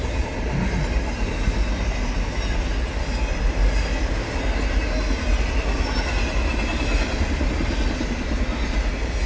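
CSX intermodal freight train's double-stack container cars and trailer flatcars rolling past close by: a steady rumble of steel wheels on the rails.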